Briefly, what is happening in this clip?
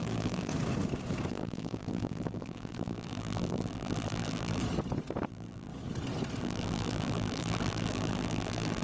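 P-51D Mustang's Packard Merlin V12 engine running at taxi power, the propeller turning as the fighter rolls along the ramp.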